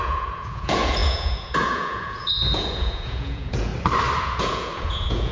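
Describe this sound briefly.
Pickleball rally.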